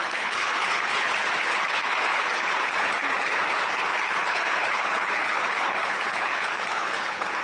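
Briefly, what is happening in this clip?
Audience applauding.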